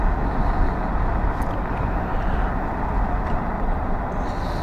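Steady wind rush and road noise from riding an electric motorbike at speed, picked up by a microphone inside the rider's helmet; there is no engine note.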